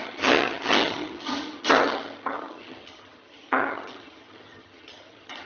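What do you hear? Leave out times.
Chef's knife chopping through cabbage onto a plastic cutting board.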